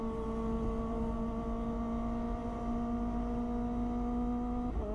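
Kawasaki ZX-25R's 249 cc inline-four engine running at steady high revs while riding, its pitch creeping slightly up, over wind rush on the microphone. Near the end the engine note breaks briefly and shifts pitch.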